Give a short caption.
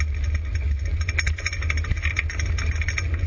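Dryland dog rig rolling fast over a dirt and gravel trail, pulled by a team of huskies: a steady low rumble with rattling that never lets up.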